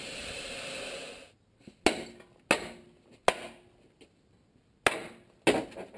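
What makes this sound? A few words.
cutting torch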